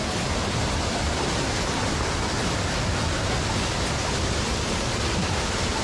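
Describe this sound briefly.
Steady rush of a waterfall and mountain stream: an even wash of falling water with no break.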